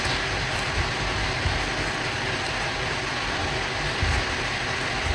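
Steady low background hiss and hum of room noise, with a few faint soft bumps and no distinct event.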